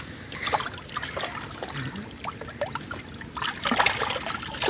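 A hooked carp thrashing and splashing in shallow water at the river's edge as it is pulled in on a hand line. The splashes come irregularly, with a busier cluster near the end.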